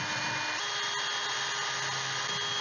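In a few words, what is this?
cordless drill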